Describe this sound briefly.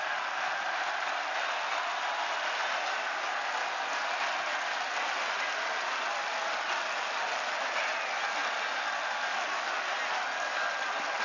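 Stadium crowd cheering and applauding a home-team goal, a loud, steady roar of many voices and clapping.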